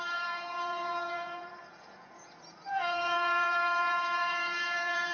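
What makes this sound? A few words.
train horn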